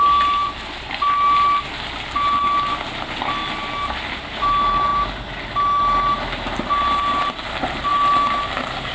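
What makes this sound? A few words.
reversing alarm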